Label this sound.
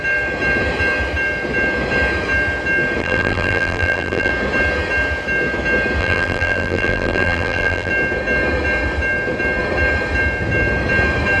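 train and crossing bell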